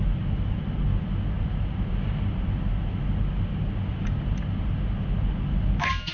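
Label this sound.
air rifle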